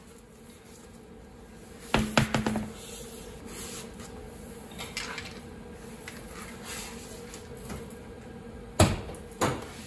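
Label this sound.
car wheel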